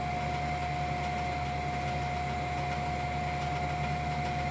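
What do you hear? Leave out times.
Roskelley 1440 14 x 40 engine lathe running steadily under its 3 HP motor, with its 3-jaw chuck spinning: a steady whine over a low hum.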